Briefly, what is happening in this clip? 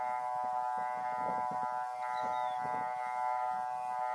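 Motorised sprayer running at a steady speed, a loud even hum with a high-pitched ring, as it pumps foliar spray out through a hand lance.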